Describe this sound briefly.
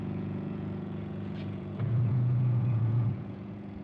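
Twin tub washing machine running with a new spin motor fitted: a steady electric hum.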